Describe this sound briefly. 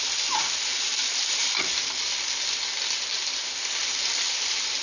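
Food sizzling steadily in hot oil in a frying pan.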